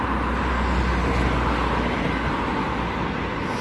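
Road traffic on a busy city avenue: a steady wash of passing cars and engines with a low rumble that eases near the end.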